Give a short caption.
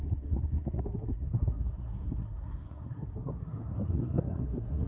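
Quad bike (ATV) engine running as the quad climbs a sand dune and draws near, under heavy wind rumble on the microphone.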